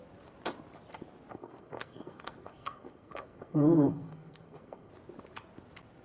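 Close-up chewing and wet mouth clicks from someone eating peeled orange, with a brief hummed vocal sound about three and a half seconds in, the loudest moment.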